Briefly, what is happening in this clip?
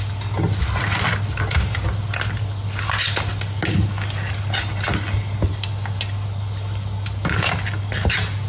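Kitchen utensils clicking and knocking against a cooking pan while crab and tofu are handled in it: irregular light clicks, a few sharper, over a steady low hum.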